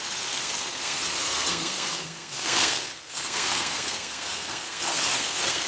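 Large thin plastic cover being pulled up and off a refrigerator: loud crinkling and rustling of plastic sheeting that swells and fades, loudest about two and a half seconds in.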